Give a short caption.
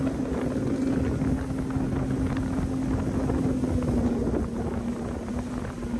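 Jet ski engine running at a steady cruising speed.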